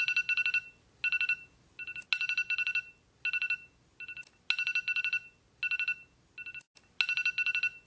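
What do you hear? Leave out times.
Smartphone alarm ringing: a repeating pattern of short groups of rapid, high, pulsed beeps.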